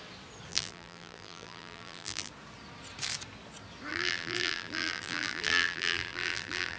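A duck quacking rapidly in a run of about a dozen short calls over the second half. Before that come a few sharp crisp snaps as a raw radish is cut against a curved iron hand blade.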